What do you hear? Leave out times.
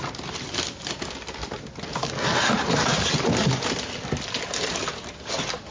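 Cardboard bike box being opened and plastic wrapping crinkling and rustling as it is pulled off a carbon road-bike frame.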